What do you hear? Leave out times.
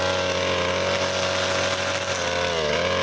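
43cc two-stroke brushcutter running at high revs with a 2.8 mm nylon trimmer line cutting short grass.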